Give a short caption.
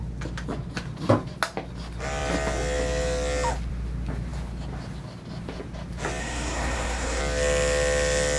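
Handheld pet blow dryer running: a steady motor whine with rushing air.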